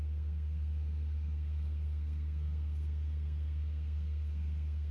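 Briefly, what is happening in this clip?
A steady low hum of an engine running at constant speed.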